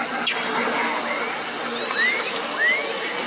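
Wetland forest ambience: a steady high drone of insects with several short rising bird calls in the middle, and one sharp click a little under half a second in.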